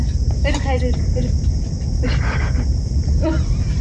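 Crickets chirring steadily in the night, with faint voices now and then.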